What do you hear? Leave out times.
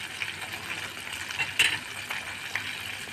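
Coated chicken deep-frying in hot oil in a stainless steel pot, a steady sizzle and crackle.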